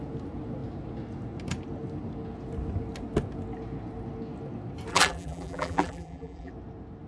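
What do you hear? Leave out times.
A metal door's handle and latch clicking and rattling as someone works at it: a few sharp clicks.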